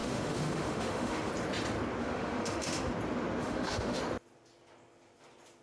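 Steady background hiss with a few faint clicks and taps from hands folding and sealing samosa pastry. The sound cuts off abruptly to silence about four seconds in.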